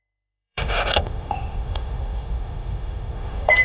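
After a moment of silence, outdoor field noise with wind on the microphone comes in. Near the end, a youth baseball bat cracks a ball off a batting tee, with a short ring after the hit.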